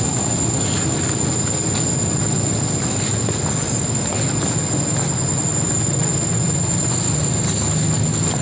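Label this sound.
insect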